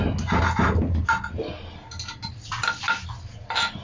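Stone roller of a sil-batta grinding slab working soaked urad dal: a few rough grinding strokes of stone on stone, then scattered clinks and taps as the stone is knocked and shifted on the slab.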